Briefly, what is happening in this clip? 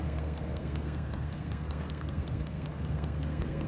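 Steady low engine hum.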